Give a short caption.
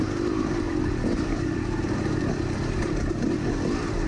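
Yamaha YZ250 two-stroke dirt bike engine running under way, its revs repeatedly rising and falling with the throttle.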